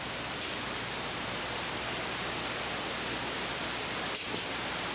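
Steady, loud hiss of static, even from low to high pitch with a faint low hum beneath, cutting off suddenly near the end.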